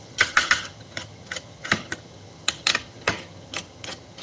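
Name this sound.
laptop parts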